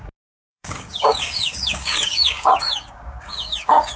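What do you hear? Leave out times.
Chickens calling.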